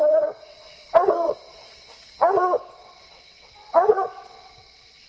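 Coonhound barking at the foot of a tree: four separate barks about a second and a quarter apart. This is tree barking, a sign that the hound has a raccoon treed.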